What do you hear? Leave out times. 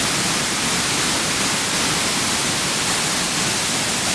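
Waterfalls pouring into a pool: a steady, even rushing hiss of falling water.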